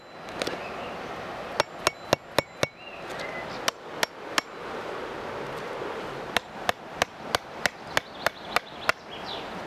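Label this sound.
batoning knife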